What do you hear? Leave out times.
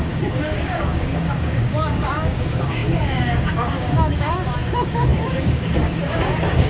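Steady low rumble of the Peak Tram funicular car running along its rails, heard from inside the car, with other passengers talking in the background.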